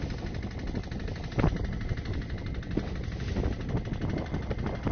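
Small fishing boat's engine idling with a steady low rumble, mixed with wind and water noise at sea.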